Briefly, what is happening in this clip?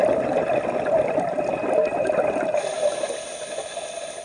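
Scuba diver breathing through a regulator underwater.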